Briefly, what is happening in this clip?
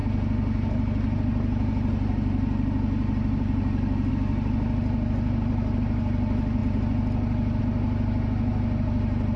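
Caterpillar D11 bulldozer's diesel engine running steadily, heard close to its twin exhaust stacks.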